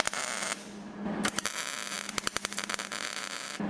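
MIG welder tack-welding a stainless steel exhaust elbow to a V-band flange, crackling and spitting in bursts as the arc is struck and released: a short burst ending under a second in, a longer one from about a second and a half until near the end, and another starting right after.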